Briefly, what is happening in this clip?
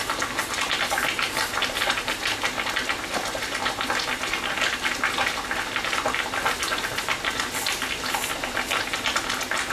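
Pot of corn boiling on a gas stove, a steady bubbling with small clicks.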